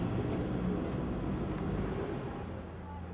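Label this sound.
vehicle engine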